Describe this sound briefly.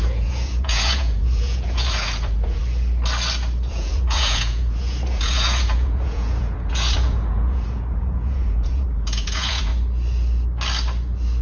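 Pistons with new rings scraping in the cylinder bores as the Dodge Daytona's four-cylinder short block, cylinder head off, is turned over slowly by hand to check that it rotates freely.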